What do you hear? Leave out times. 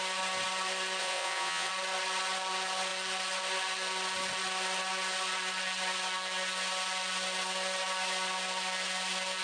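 T-Motor U13 100kV brushless motor spinning a 29x9.5 three-blade carbon propeller at full throttle: a loud, steady propeller drone with a strong low hum and many overtones, its pitch holding even throughout.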